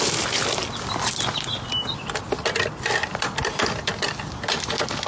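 A jack being worked by hand under the lower control arm, sharp metallic clicks and knocks coming irregularly, loudest about two and a half to three and a half seconds in, as it pushes the suspension up to compress the coilover spring into place.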